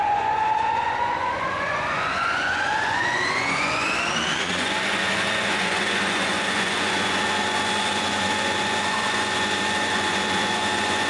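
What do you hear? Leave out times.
Radio-controlled MD 500E scale helicopter spooling up on its skids.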